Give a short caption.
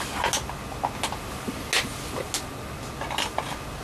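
Small metal and plastic parts of an AGM HK416 airsoft rifle and hand tools clicking, tapping and knocking on a wooden workbench as the magazine release is taken off. The clicks are irregular, a few louder than the rest.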